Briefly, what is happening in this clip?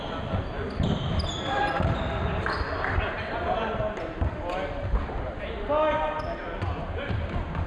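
Dodgeballs thudding on a wooden sports-hall floor, a few sharp hits standing out, among many players shouting and chattering in a large echoing hall.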